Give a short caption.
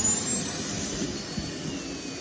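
KingTech K-260G5 model jet turbine spooling up.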